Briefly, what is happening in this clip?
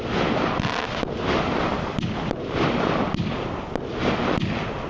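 Skycrafter Theatre of Dreams firework barrage firing.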